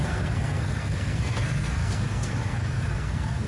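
A steady low rumble of outdoor street noise at a busy market.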